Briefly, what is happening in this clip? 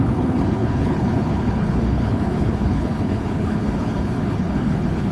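Airbus A350-900's Rolls-Royce Trent XWB engines at low taxi thrust, heard from inside the cabin over the wing as a steady low rumble.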